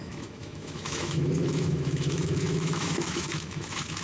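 Packs of paper being picked up and handled, rustling and crinkling, with a sharp click a little after three seconds in.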